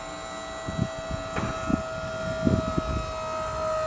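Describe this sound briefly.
JLG 1930ES electric scissor lift raising its platform: the DC motor and hydraulic pump run with a steady whine, with a few low knocks from the rising scissor stack.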